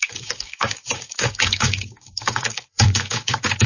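Hands squeezing and kneading a blob of glittery slime: rapid, irregular crackling and popping clicks in clusters, with a brief pause just before the last second and a loud flurry after it.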